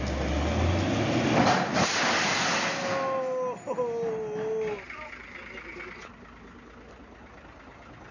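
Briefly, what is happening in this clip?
Truck unloading long steel I-beams: a short run of reversing-alarm beeps early on, a single knock.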